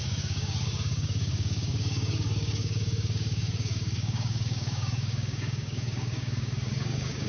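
A motor vehicle's engine running steadily, a low pulsing hum that dominates the sound, its pitch lifting slightly near the end.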